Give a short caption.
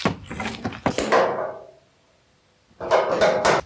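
Dull thunks and scraping as a rubber air hose with a metal end fitting is yanked across concrete.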